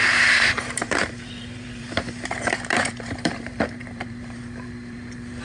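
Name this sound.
lighters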